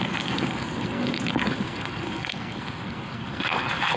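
Narrow boat being poled through a reed marsh: a steady wash of water and reed noise, with one sharp knock about one and a half seconds in and a lighter one a second later. The rustling grows louder near the end.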